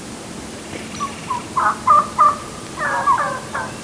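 Turkey calls: a string of short notes starts about a second in and grows louder, with a quick rattling run of notes about three seconds in.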